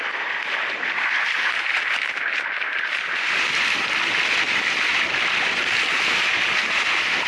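Steady rushing noise of wind and water around a kite-pulled kayak sailing fast, with a fine crackle of spray.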